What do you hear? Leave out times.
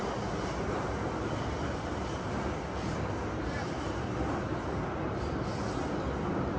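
Beijing Subway Line 10 train running through the tunnel, heard from inside the carriage: a loud, steady rumble of wheels on rail and running gear that holds without a break.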